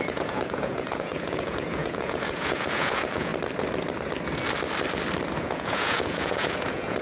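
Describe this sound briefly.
Many fireworks going off at once.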